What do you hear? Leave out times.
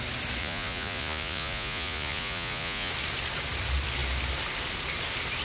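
Steady rain falling on the trees, leaf litter and deck, with small birds chirping here and there through it, in brief flurries.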